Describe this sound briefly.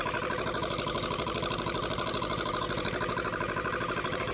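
Kubota Z482 two-cylinder diesel engine running.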